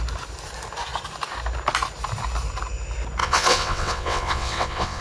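Cardboard packaging being handled: a black box insert lifted out and shifted in the hands, with soft rustling and a few light clicks and taps, the sharpest about two seconds and three and a half seconds in.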